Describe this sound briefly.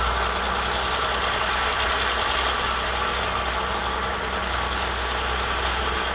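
Crawler bulldozer's diesel engine running steadily under load as the blade pushes wet soil.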